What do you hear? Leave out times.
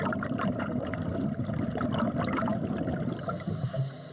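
A scuba diver breathing through a regulator underwater.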